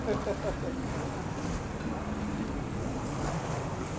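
Small tour boat's motor running steadily with water noise around the hull, and faint voices in the first second.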